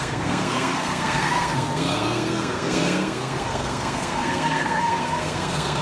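A car doing donuts: its engine revs up and down over and over while the tyres squeal and spin against the pavement.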